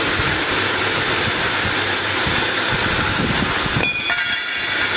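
Iron worker multi cutter running steadily, its electric motor driving the belts and flywheels. The sound changes abruptly about four seconds in, and a faint steady whine comes through after it.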